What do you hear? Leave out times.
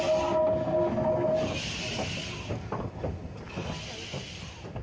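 Steam locomotive No. 419 moving off slowly.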